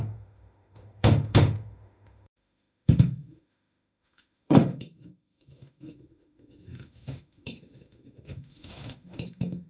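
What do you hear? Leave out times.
Hammer blows on a steel punch driven into the stator slots of a burned 1 HP electric water pump motor, knocking out the old windings.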